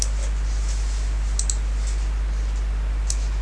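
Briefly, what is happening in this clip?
Computer mouse clicking about a dozen times at irregular intervals, some clicks in quick pairs, over a steady low hum.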